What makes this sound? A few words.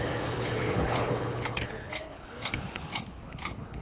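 fan hardware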